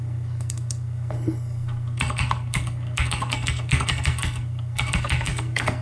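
Typing on a computer keyboard: a few light key clicks, then a quick run of keystrokes from about one and a half seconds in that stops near the end. A steady low hum lies underneath.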